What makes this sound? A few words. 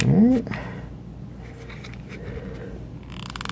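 glue gun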